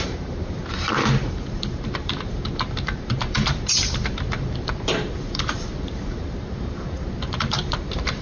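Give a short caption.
Typing on a computer keyboard: irregular key clicks with short pauses and a few louder taps.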